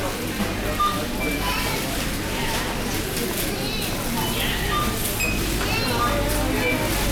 Walk through a busy supermarket.
MixPre 6 II with 2 x MKH 8020s